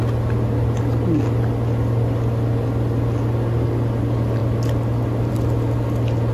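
Steady low room hum, with faint clicks of a metal fork against a plate and quiet eating as a meatball is taken on the fork and eaten. A short falling 'mm'-like voice sound comes about a second in.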